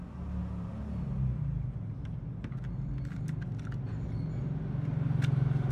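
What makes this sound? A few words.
traffic rumble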